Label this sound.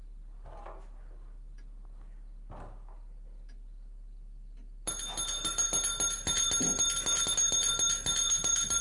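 handbell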